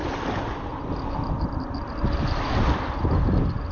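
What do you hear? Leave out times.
Wind buffeting the microphone in a steady low rumble.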